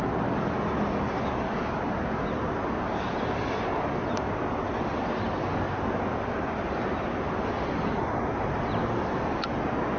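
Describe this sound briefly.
Steady outdoor city background noise, a constant hum of distant traffic.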